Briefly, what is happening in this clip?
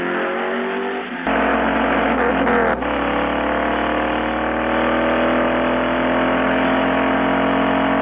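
Several race car engines accelerating at once, their pitch climbing.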